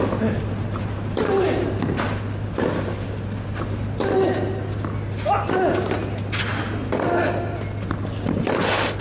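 Tennis ball struck back and forth in a rally on a clay court: about seven sharp racquet hits, one every second and a half or so, most followed by a player's short grunt, over a steady low hum.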